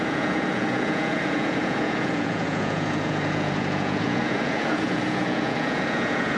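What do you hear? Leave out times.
Diesel engine of a JCB backhoe loader running while its backhoe arm digs.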